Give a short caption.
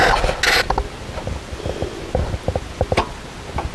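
Rustling and sharp knocks of hands handling things on a workbench, in two bursts.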